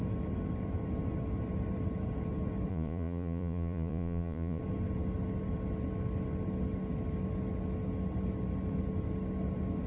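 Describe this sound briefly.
Jet airliner cabin noise during taxi.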